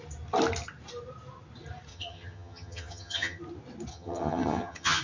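Thin raw potato slices dropped into a steel pot of hot water, splashing a few times, with the loudest cluster of splashes near the end.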